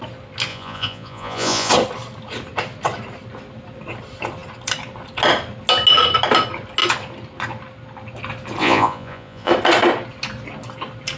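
Scattered clinks and taps of a metal spoon against a pan and bowl, some ringing briefly, mixed with eating noises as skewered fish cake in broth is chewed.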